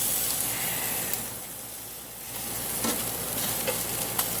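Chicken thighs sizzling on a gas grill's grate. The sizzle dips briefly near the middle, and a few light clicks in the second half come from the fork knocking the grate as the pieces are turned.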